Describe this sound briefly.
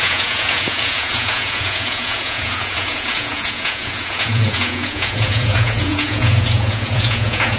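Whole stuffed bitter gourds (karela) frying in hot oil in a pan: a steady sizzle that slowly dies down.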